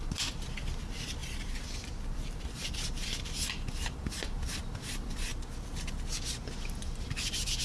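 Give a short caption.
A piece of paper towel rubbing over a plastic scale model's painted surface in repeated scratchy strokes, wiping off dried panel-line wash. A few sharp clicks come through.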